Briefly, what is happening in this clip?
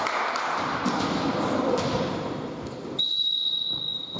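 Echoing sports hall during a volleyball match: scattered thuds and taps of the ball and players' feet on the court.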